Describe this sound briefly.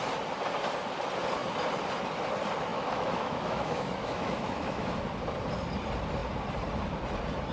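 WDG-4G diesel-electric locomotive hauling a container freight train.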